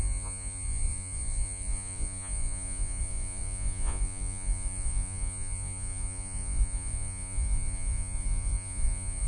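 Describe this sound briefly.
Steady, high-pitched drone of forest insects such as cicadas or crickets.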